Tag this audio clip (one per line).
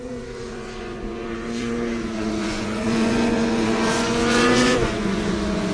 field-recording
motor-sports
recreation
snowmobile-trail
snowmobiles
winter